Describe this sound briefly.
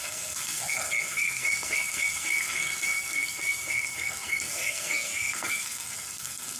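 Meat frying in an iron wok, a steady faint sizzle.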